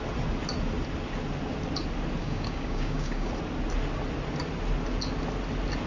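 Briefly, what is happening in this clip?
A person chewing a mouthful of soft burger with the mouth closed.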